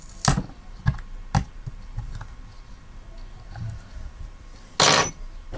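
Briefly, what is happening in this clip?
Small metal tool scraping, clicking and knocking against the plastic housing and parts of a portable radio as a glued-in antenna is pried loose. Scattered sharp clicks.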